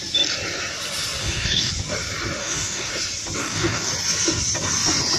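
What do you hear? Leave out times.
Miniature steam locomotive pulling away, with a steady hiss of steam from its open cylinder drain cocks.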